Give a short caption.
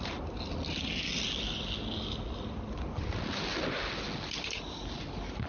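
Handling noise of a small toy car being moved and scraped over a wooden floor.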